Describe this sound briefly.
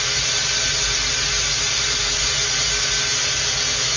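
Steady hiss of a vacuum motor running, drawing air through the hose of a clipper-vac attachment on a pet clipper.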